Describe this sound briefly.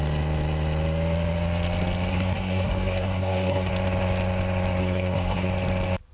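Kawasaki Z1000SX inline-four running through aftermarket Toce three-port exhausts while the bike is ridden.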